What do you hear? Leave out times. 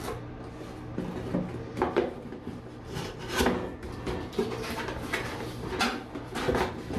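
Cardboard hair-dryer box being handled and opened.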